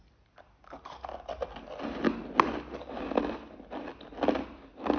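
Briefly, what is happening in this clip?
Close-up crunching and chewing of crushed ice, a quick, irregular run of sharp crunches as mouthfuls of ice are bitten and ground between the teeth.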